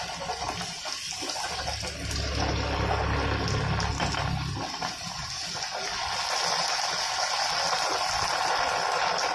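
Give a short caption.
Semolina golgappa puris sizzling and crackling as they deep-fry in hot oil in an iron kadhai.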